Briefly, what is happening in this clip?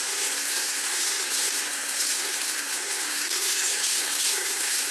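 Fried rice sizzling and crackling in a pan as a wooden spatula stirs and scrapes it, over a steady hum.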